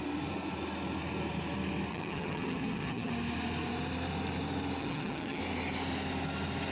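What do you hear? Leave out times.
Sonalika DI-50 RX tractor's diesel engine running steadily as the tractor drags a puddling implement through a flooded paddy field.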